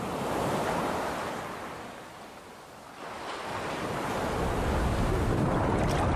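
Ocean waves washing and surging, swelling about half a second in, easing off, then building again with a deepening rumble toward the end.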